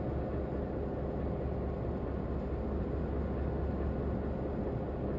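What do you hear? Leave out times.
Diesel shunting locomotive's engine running steadily close by, a constant low drone.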